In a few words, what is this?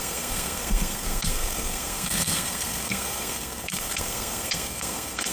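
dry leaves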